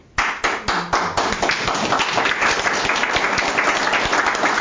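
Audience applauding. The clapping starts about half a second in and quickly builds to a steady, dense patter of many hands.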